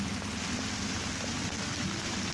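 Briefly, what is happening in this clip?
Light rain falling steadily, an even hiss with scattered sharp ticks of individual drops.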